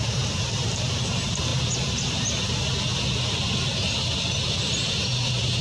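Outdoor ambience: a steady high hiss and a low hum, with a few short, high-pitched bird chirps between about one and two and a half seconds in.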